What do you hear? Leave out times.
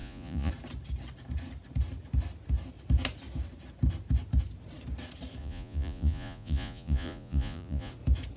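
Pink rubber eraser rubbing pencil lines off paper in quick, uneven back-and-forth strokes.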